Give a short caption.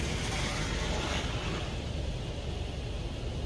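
High-pressure water jets of a PDQ LaserWash 360 touchless car wash spraying onto the car, heard from inside the cabin as a hiss over a low steady rumble.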